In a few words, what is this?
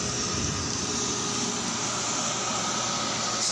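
bulldozer engine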